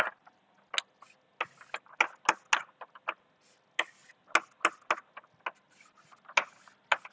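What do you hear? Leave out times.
Chalk writing on a blackboard.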